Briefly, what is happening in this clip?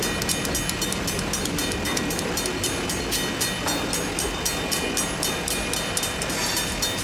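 Safetran mechanical crossing bells ringing in rapid, even strokes as a Union Pacific freight train rolls slowly through the crossing. GP38N diesel locomotive 637 shoves tank cars ahead of it, with the rumble of the wheels on the rails and the steady run of the locomotive's diesel engine underneath.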